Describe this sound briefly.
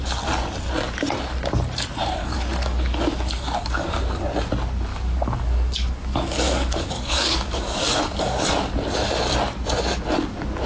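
Frozen milk ice being bitten and chewed close to the microphone: repeated crisp crunches and crackles as the ice breaks between the teeth, over a steady low hum.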